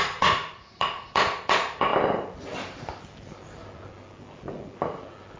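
A white plastic mallet striking the back of a butcher's knife to drive it through a ram's backbone and cut a loin chop: six sharp knocks in quick succession, the steel blade ringing briefly after each, then a few lighter taps.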